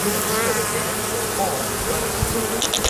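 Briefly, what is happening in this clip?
Honey bees from an opened hive buzzing in a steady hum.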